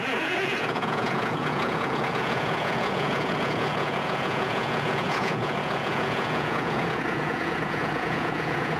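A large engine running steadily and loudly.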